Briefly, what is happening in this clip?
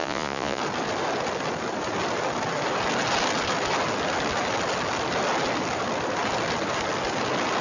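Loud, steady wind rush buffeting the microphone of a camera held out on a moving motorcycle, mixed with road and engine noise.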